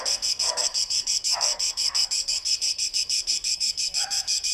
Sound effects > Animals
250710 20h40 Esperaza Gare Trains - Grasshopper up the big tree - MKE600
Sennheiser MKE600 with stock windcover P48, no filter. Weather : Clear sky, little wind. Processing : Trimmed in Audacity.